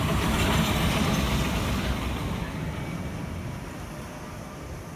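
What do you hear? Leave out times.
Expedition Everest roller coaster train rushing down the drop out of the mountain.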